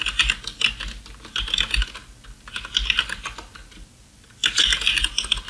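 Computer keyboard typing, quiet, in five short bursts of rapid key clicks with brief pauses between them.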